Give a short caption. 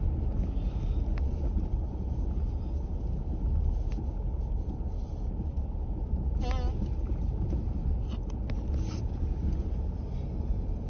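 Steady low rumble of a car driving over an unpaved dirt road, heard from inside the cabin, with a few sharp clicks from the road surface.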